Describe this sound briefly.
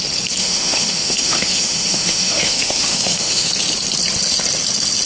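Night insect chorus, crickets keeping up a steady high-pitched trill.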